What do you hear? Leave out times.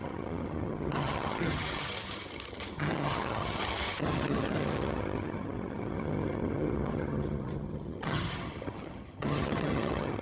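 Consumer aerial fireworks going off in quick succession.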